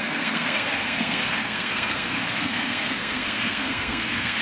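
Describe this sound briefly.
Miniature live-steam passenger train running on its track, its wheels clattering along the rails.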